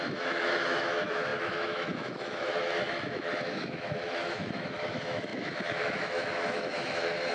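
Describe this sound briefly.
ATR 72-600 with two Pratt & Whitney PW127M turboprops running on the runway: a loud, steady propeller drone made of many layered tones.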